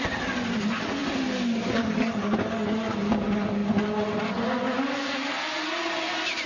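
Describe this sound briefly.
Group B rally car engines revving hard on gravel special stages, the pitch climbing and dropping through gear changes and lifts, with tyre and gravel noise. The sound breaks off several times as different passes are cut together.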